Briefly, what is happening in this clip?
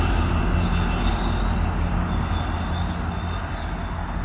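GO Transit bilevel commuter coaches and a freight train of autorack cars rolling past on adjacent tracks: a steady low rumble of wheels on rail with high-pitched wheel squeal. The sound fades gradually as the commuter train pulls away.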